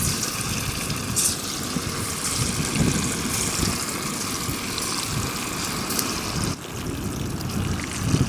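Masala-battered fish pieces deep-frying in hot oil in an aluminium pan, a steady crackling sizzle that starts suddenly as the first piece goes in, with more pieces added by hand.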